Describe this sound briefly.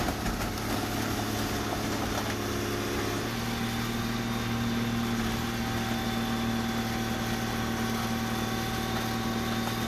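Car crusher's engine and hydraulic pump running steadily under load while the press flattens a Dodge Caravan minivan.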